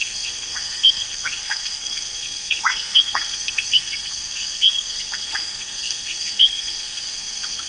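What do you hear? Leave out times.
Night chorus.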